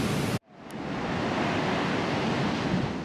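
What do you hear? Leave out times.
Steady noise of breaking ocean surf and whitewater.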